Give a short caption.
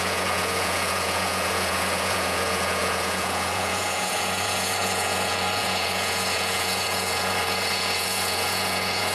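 John Deere skid steer loader's diesel engine running at a steady speed, with the boom trencher mounted on it.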